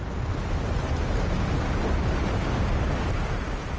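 Slab avalanche pouring down a mountainside: a steady deep rumble with the rushing hiss of the snow and powder cloud.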